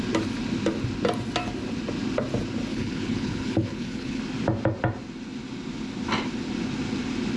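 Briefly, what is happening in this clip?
Wooden spatula stirring hot roasted butternut squash and carrot cubes in a Ninja air fryer's basket.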